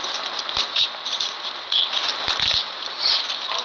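Scattered sharp clicks and crackles over a steady hiss on a phone voice-note recording, with a cluster of clicks about two and a half seconds in.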